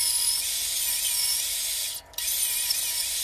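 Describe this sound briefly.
Bandsaw running and cutting a small maple burl block.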